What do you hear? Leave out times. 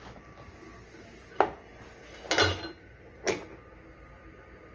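Brass cartridge cases clinking against metal as the annealer's rotating feed drum indexes them out of the hopper and drops them through: a handful of sharp metallic clinks.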